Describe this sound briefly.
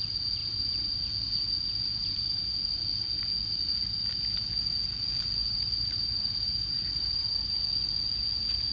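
Insects droning in one steady high note without a break, over a low rumble, with a few faint knocks.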